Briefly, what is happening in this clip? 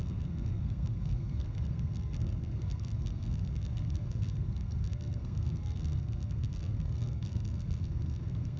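Steady low rumble of a Boeing 777-200ER's engines and rushing air, heard inside the passenger cabin during the climb after takeoff.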